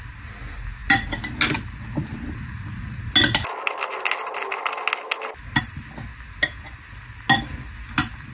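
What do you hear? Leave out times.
Metal spoon mixing a chickpea salad in a glass bowl: scattered sharp clinks of metal on glass at uneven intervals, some in quick pairs, between softer stirring.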